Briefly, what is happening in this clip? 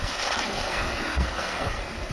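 Wind buffeting the microphone in uneven gusts.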